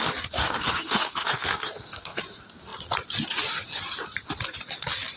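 A hand rummaging in a cloth pouch: fabric rustling, with many quick clicks and crinkles from handling close to the microphone.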